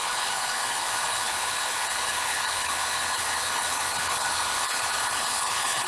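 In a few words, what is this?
heat gun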